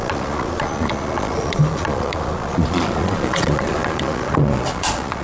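Handling noise from a handheld camera being walked through a tiled hallway: scattered sharp clicks and ticks, with one dull thump a little past halfway. A faint low hum fades out around the middle.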